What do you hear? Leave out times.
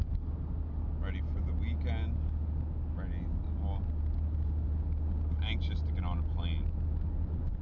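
Steady low rumble of a car's engine and tyres heard inside the cabin while driving, with a person's voice coming and going over it a few times, no clear words.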